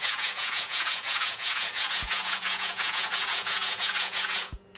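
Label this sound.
sandpaper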